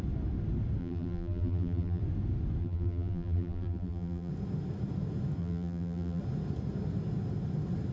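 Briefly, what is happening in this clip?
Steady low roar of a Boeing 747-8's GE GEnx turbofans and the airflow, heard inside the cabin during the climb after takeoff.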